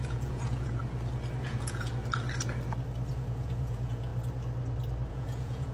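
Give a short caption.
Room tone: a steady low hum with a few faint, scattered clicks.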